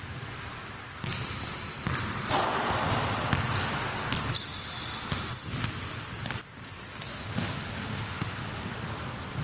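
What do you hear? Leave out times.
A basketball being dribbled on a hardwood gym floor, bouncing repeatedly through play, with many short, high-pitched squeaks from sneakers on the hardwood.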